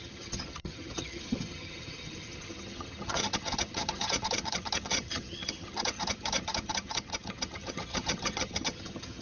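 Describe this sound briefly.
Hand screwdriver driving the mounting screws of a plastic rocker-switch plate into a wooden wall panel.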